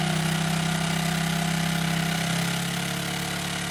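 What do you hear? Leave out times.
2-inch scale Burrell model traction engine running under steam, with a steady hiss of steam and a fast, even running hum.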